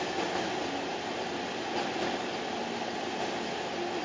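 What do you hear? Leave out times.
Diesel power pack of a self-propelled modular transporter running steadily while the multi-axle heavy-haul trailer creeps along under load, a continuous even drone with no change in pitch.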